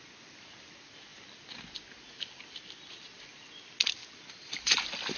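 Wading boots splashing through shallow river water and knocking on stepping stones, a few steps in a row. A faint river hiss runs underneath, and the splashes grow louder and closer together over the last couple of seconds.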